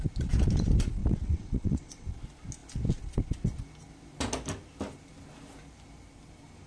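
Bumps and knocks of handling at a kitchen counter, then a few sharp snips of kitchen scissors cutting open a seasoning packet about four and a half seconds in.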